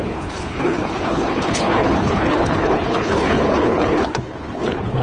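Street noise with a car going by, over a low wind and handling rumble on a hand-held camera's microphone, and a few sharp clicks as a car door is opened and the driver climbs in.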